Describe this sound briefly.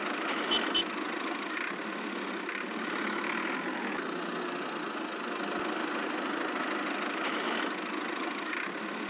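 A tractor engine running steadily at idle.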